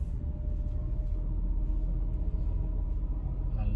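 Steady low rumble of a car's engine and tyres heard inside the cabin while driving slowly, with a faint steady hum above it.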